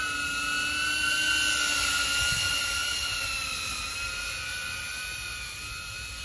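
DJI Avata FPV drone's ducted propellers whining as it flies overhead. The whine is loudest about one and a half seconds in, its pitch lifting slightly, then easing and fading a little.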